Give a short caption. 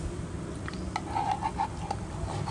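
A person eating close to the microphone: soft chewing with scattered small clicks and knocks, over a low steady hum.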